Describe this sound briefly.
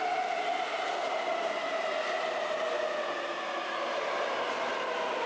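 Taipei Metro C321 electric multiple unit pulling into an underground station. Its motor whine slides steadily down in pitch as it brakes, over the rumble of the train.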